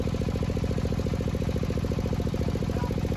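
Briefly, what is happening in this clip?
Homemade circular saw ripping a dry teak beam lengthwise: a steady drone from the saw's drive runs under the hiss of the blade cutting through the dense wood.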